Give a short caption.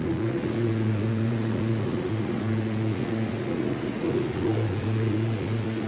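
R160B subway train standing at the platform with its doors open, its onboard equipment giving a steady low hum.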